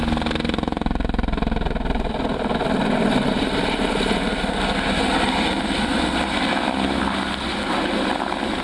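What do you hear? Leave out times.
An Aérospatiale/Eurocopter AS 350 Ecureuil single-engine turbine helicopter flying low and steadily, its engine and rotor running throughout.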